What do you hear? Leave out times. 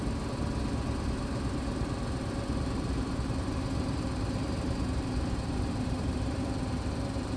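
2015 MAN Lion's City Ü (A20) bus idling at a standstill, its rear-mounted diesel engine running at a steady, even idle.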